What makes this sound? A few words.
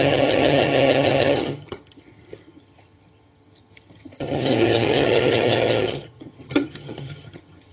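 sewing machine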